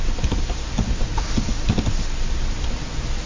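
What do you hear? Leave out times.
Computer keyboard typing: scattered, irregular keystroke clicks.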